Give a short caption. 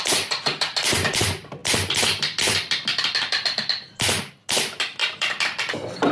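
Pneumatic nail gun firing nails into pine boards, one sharp shot after another in quick runs separated by short pauses.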